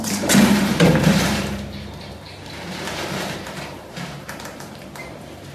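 Cardboard tipping lid of a plastic-bucket mouse trap flipping as a mouse drops into the bucket: two quick knocks about half a second apart, each ringing briefly in the bucket.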